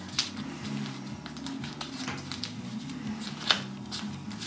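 Masking tape crinkling and crackling as fingers fold and press it around a puppy's ear, with scattered small clicks, the sharpest a little before four seconds in, over a low steady hum.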